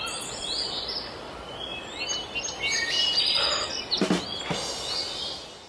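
Small birds chirping over a steady outdoor hiss, with two short sharp clicks a little past four seconds in; the sound fades out at the end.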